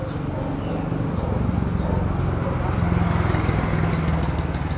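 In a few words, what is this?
vehicle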